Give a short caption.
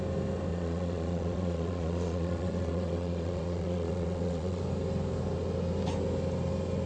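Bobcat compact track loader's diesel engine running steadily under work, with a steady higher hum over its low drone. A few sharp knocks come through it while the loader shifts a pine log onto a dump trailer.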